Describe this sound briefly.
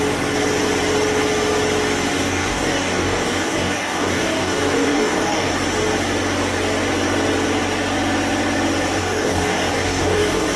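John Deere 1023E compact tractor's three-cylinder diesel engine running steadily as the tractor manoeuvres.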